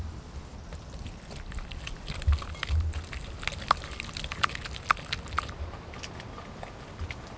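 Wire whisk beating an egg-yolk and mustard dressing in a plastic bowl: a faint, fast, irregular run of light clicks as the wires strike the bowl, thinning to scattered ticks near the end.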